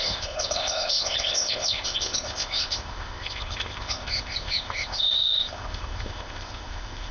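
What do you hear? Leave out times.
Domestic canary singing long runs of rapid, high trills and chirps in three stretches.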